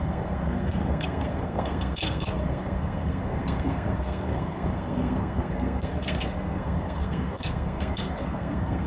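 A handful of faint, scattered clicks and taps as a reassembled iPod Nano 2nd Gen is handled and turned over in the hands, over a steady low room hum.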